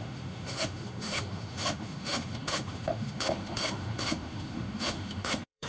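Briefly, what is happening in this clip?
Steel cleaver chopping lemongrass on a thick round wooden chopping block.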